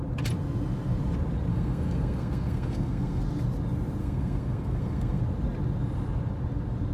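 Steady low rumble of a moving car, engine and tyres on the road, heard from inside the cabin, with a brief click about half a second in.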